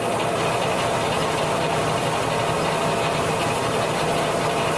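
Grob 4V-24 vertical bandsaw switched on, its motor and blade coming up to speed at the very start and then running steadily with a mix of hum and whine, blade running free with no cut.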